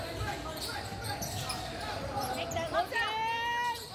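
A basketball bouncing on a hardwood gym floor during a game, over the chatter of a large hall, with a spectator shouting from about three seconds in.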